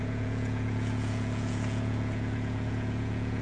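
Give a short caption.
1994 Acura Integra's non-VTEC B18 four-cylinder engine idling steadily.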